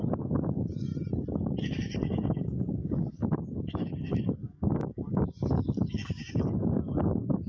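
Goats bleating, several separate quavering calls, over a loud, constant rough rumble.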